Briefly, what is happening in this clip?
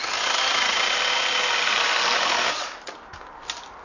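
Small cordless electric chainsaw making two cuts through small branches on the shelter frame.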